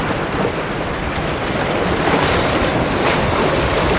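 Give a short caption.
Steady wind and wave noise, the wind buffeting the microphone.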